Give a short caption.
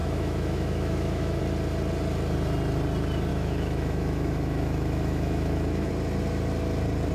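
Greens mower engine running steadily while mowing, its pitch shifting slightly a few times.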